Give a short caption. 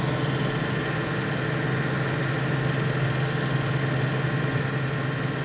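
Steady engine hum and road noise from a vehicle cruising at an even speed, heard from on board.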